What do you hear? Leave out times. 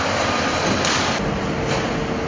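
Steady factory-floor machinery noise with a faint constant hum, broken by a few sharp clicks and knocks, and changing abruptly a few times.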